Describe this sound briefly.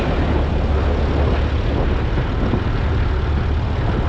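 Diesel-hauled heritage train heard from a carriage window: steady running rumble of the train.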